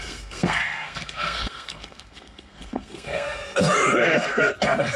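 A man coughing and clearing his throat, with a louder drawn-out vocal noise about four seconds in, as the heat of Carolina Reaper hot sauce catches his throat.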